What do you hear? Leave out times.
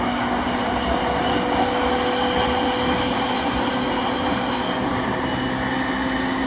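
JR E231-1000 series electric train with renewed traction equipment, running: its traction motors whine in several tones that climb slowly in pitch as the train gathers speed, over the steady rumble of wheels on rail.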